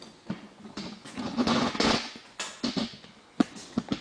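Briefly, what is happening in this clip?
Hand-turned machined metal square gears meshing with their mating gears and connecting link, giving irregular clicks and ticks.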